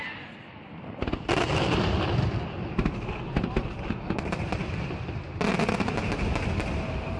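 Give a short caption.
Aerial fireworks display.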